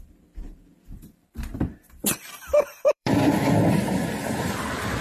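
A series of soft thuds and knocks, louder and sharper toward the middle, with two short high-pitched cries just before two and a half seconds in. Then, after a sudden change, steady wind noise on the microphone.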